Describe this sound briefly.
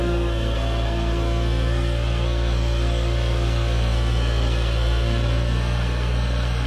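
Compact excavator's diesel engine running steadily under load as the arm lifts and swings a stump, a low drone with a steady whine on top.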